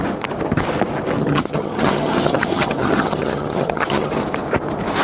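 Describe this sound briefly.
Interior of a Mercedes-Benz Citaro C2 articulated natural-gas (NGT) bus: a steady engine hum.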